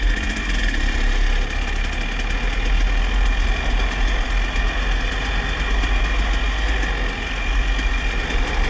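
Dirt bike engine running steadily at low trail speed, with low wind rumble on the microphone.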